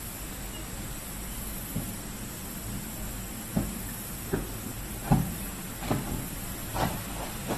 Faris Caves, Kanopolis, Kansas - Inside the Main Cave
Inside the center, main cave. A few small stones are tossed about. Some land in pools of water, some bounce off the inner walls. Air bubbles up through water early on. Birds, wind and cicadas can be faintly heard from outside. Stereo mics (Audiotalaia-Primo ECM 172), recorded via Olympus LS-10.
3 September 2017, 17:31